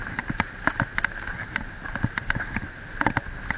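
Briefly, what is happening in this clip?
Mountain bike rattling and clattering as it rolls fast over a rough dirt trail: many irregular sharp knocks and clicks over a steady high-pitched whir.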